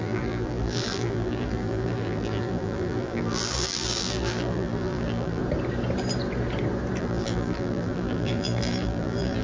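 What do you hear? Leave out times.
Cats eating dry kibble from a raised ceramic bowl: small crunches and light clicks against the bowl, over a steady low drone.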